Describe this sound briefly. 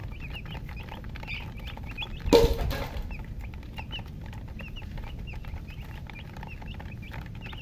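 A flock of baby chicks peeping continuously, many short high-pitched cheeps overlapping.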